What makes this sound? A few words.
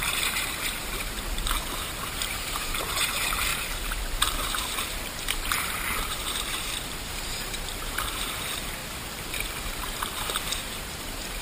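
kayak paddle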